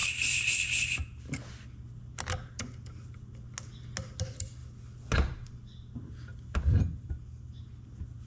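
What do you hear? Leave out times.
Hand work on a hydraulic cylinder's steel rod and barrel during reassembly.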